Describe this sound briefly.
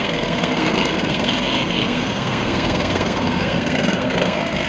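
Vintage two-stroke Vespa scooters riding past one after another, their engine notes rising and falling as each passes.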